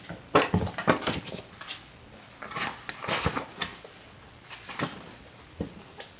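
A paperback picture book being handled on a table and its pages turned: scattered soft rustles, page flicks and light taps.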